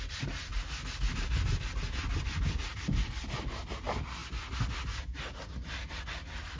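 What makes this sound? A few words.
scrubbing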